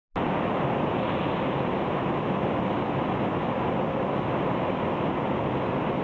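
Steady machinery noise of an IQF tunnel freezer and its conveyor line running, starting abruptly after about a second of silence.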